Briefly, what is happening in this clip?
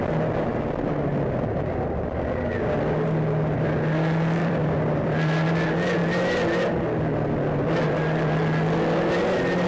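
Racing car engine at full race pace, heard from inside the car's cabin. The revs climb and drop again and again through gear changes and braking for corners.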